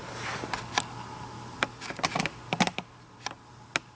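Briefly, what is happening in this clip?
Scattered light clicks and taps at irregular intervals, over a steady low hum.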